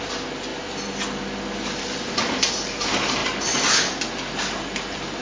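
Wire whisk and wooden spoon working softened butter and caster sugar in a stainless-steel bowl: soft scraping and swishing against the metal, with a few louder strokes a little past the middle.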